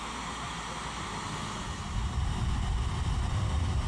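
Hand-held hair dryer running steadily on its fan, blowing air to dry water off a snow globe's base and stopper.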